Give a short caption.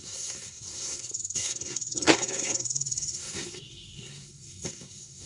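Scattered knocks and scuffs of garden work close by.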